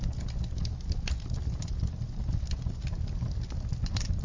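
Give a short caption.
Wood fire burning in a fireplace.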